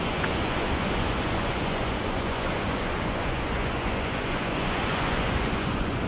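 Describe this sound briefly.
Ocean surf breaking on a sandy beach: a steady rush of broken waves that swells and eases slowly.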